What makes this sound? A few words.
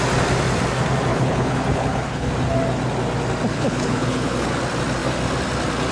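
tractor engine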